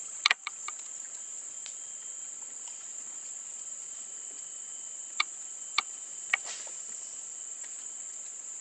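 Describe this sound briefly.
Steady, high-pitched drone of insects in the surrounding vegetation, holding one pitch, with a few sharp clicks and brief rustling now and then.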